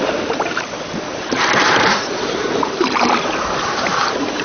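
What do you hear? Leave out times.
Water splashing at a coracle in a river: two short splashes, likely paddle strokes.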